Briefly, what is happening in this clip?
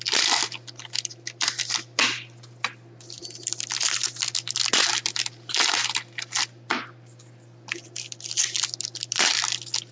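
Panini Contenders Football foil card packs being torn open and their wrappers crinkled as the cards are pulled out: a run of irregular sharp crinkles and rustles, over a steady low hum.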